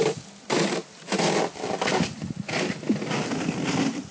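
Freezing lake ice making a string of short crackling, creaking bursts, some with brief rising squeaks: the sound of a lake 'singing' as its ice forms during a deep freeze.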